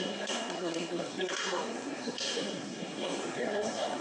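Indistinct talking of several people in the background, with a few sharp clicks or taps scattered through it: one near the start, one about half a second in, a quick pair about one and a half seconds in, and one about two and a half seconds in.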